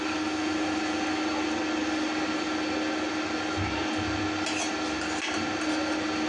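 Steel spoon stirring grated carrots in a steel kadhai, with a few sharp clinks against the pan in the second half, over the steady hum and fan of an induction cooktop running at full power.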